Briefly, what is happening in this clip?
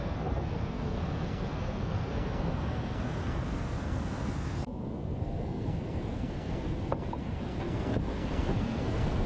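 Loud rushing of whitewater rapids around a kayak, with water splashing over the bow as it runs through the foaming drops.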